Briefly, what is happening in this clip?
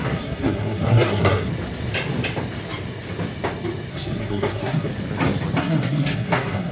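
Running noise heard from inside an RA2 railbus passenger car on the move. The wheels keep up a steady low rumble on the track, with irregular clattering knocks over the rail joints.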